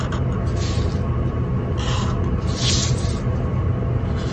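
Sharpie permanent marker drawn across paper along a metal ruler in several short hissing strokes, the strongest about two to three seconds in, over a low steady hum.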